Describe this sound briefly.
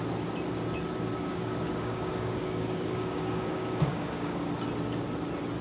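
Steady background hum, like a fan or air conditioner.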